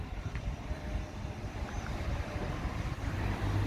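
Low, uneven outdoor rumble of town ambience.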